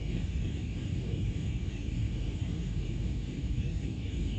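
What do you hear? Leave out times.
Steady cabin noise of a jet airliner in flight: engine and airflow noise, mostly a low rumble with a lighter hiss above it, unchanging throughout.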